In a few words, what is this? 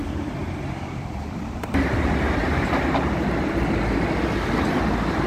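road traffic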